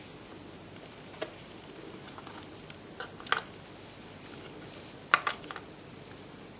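A handful of small, sharp plastic clicks: Lego pieces knocking together and dropping onto a tabletop. There is a single click, then a pair, then the loudest cluster of clicks a little past halfway.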